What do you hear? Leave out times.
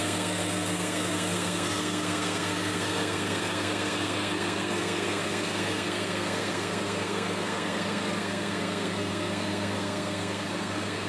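Wood-Mizer LT70 band sawmill running, its engine holding a steady note while the band blade cuts through an oak cant.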